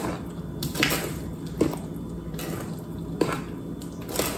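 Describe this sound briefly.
A spatula stirring thick cupcake batter by hand in a metal mixing bowl.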